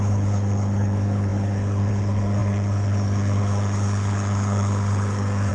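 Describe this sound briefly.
Diesel engine of a Speed Swing rail loader running steadily under load as the machine pushes snow along the track with its bucket.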